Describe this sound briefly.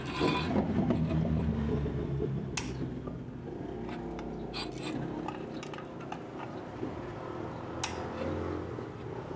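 Scattered sharp metal clicks and scraping of locking pliers and a screwdriver working at a seized, rusted screw on an LPG stove burner top.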